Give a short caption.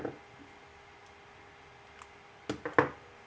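A few light clicks and knocks of a metal socket wrench and a 3D-printed plastic service block being handled while a 3D-printer nozzle is worked in the block.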